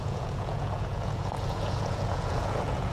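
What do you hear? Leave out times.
1994 Ford F-150 pickup rolling slowly up a gravel driveway and pulling to a stop, its engine a steady low rumble that grows a little louder as it comes closer. Faint scattered crunches of tyres on gravel.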